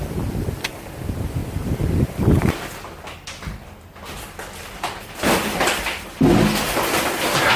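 Wind buffeting the microphone, then after a cut, plastic shopping bags rustling and one heavy thump a little past halfway as the loaded grocery bags are set down on a kitchen bench.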